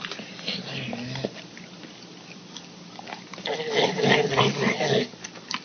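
Golden retriever biting and chewing hand-fed banana pieces, with soft mouth clicks and smacks. A soft voice sounds for about a second and a half around three and a half seconds in.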